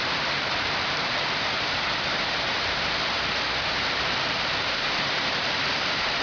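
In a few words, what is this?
rain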